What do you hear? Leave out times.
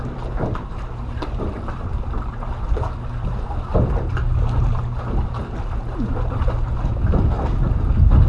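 Wind buffeting the microphone, with small waves lapping and slapping against the hull of a jon boat in scattered little splashes.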